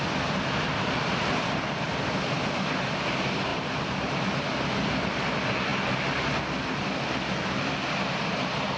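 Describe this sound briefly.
Boeing 787-9 airliner taxiing past with its jet engines at taxi power: a steady rushing noise with a low hum underneath.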